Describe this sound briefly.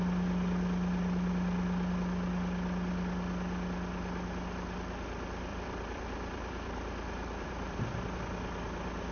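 Mercedes-Benz Arocs 1843 tractor unit's straight-six diesel running steadily while its tipping hydraulics push the trailer's tipper cylinder out, raising the body.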